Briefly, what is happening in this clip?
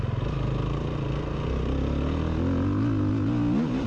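Enduro dirt bike engine heard from onboard, running hard under load.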